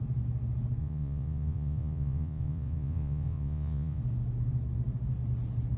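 A steady low drone with a faint hiss over it, unchanging throughout.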